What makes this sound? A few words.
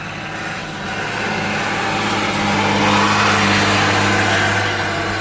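tractor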